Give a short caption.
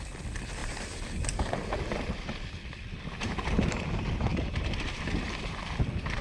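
Mountain bike descending a rough dirt trail: tyres rolling over earth and roots, with the bike knocking and rattling over bumps and wind buffeting the microphone.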